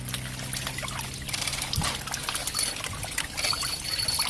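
Water trickling and pouring off a net fish trap as it is hauled out of a pond, with scattered small knocks and clicks. A low steady hum fades out about a second in.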